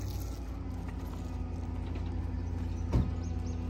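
A vehicle engine running steadily with a low drone, and a single sharp knock about three seconds in.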